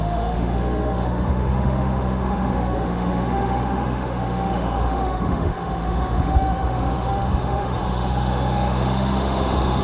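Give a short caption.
Kubota M9540 tractor's four-cylinder diesel engine running steadily while the tractor works, with a high whine over the engine drone that wavers slightly in pitch.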